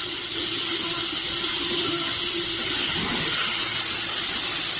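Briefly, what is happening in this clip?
Steady spray hiss from a mist-coolant nozzle playing on the cutter of a CNC router as it chamfers holes in a 6061 aluminium plate, with a faint steady hum from the spindle underneath.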